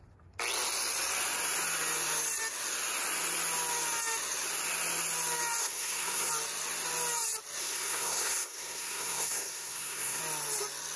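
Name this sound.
angle grinder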